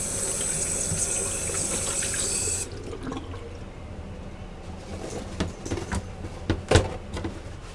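Water running from a bathroom sink faucet over hands being washed, cut off suddenly about two and a half seconds in. Then quieter rustling as the hands are dried with a paper towel, with one sharp knock near the end, the loudest sound.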